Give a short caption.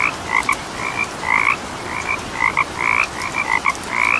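Frogs calling.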